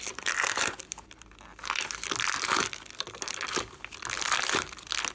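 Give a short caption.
Hands pressing, stretching and pulling glossy slime, making crackling, crinkling sounds in bursts.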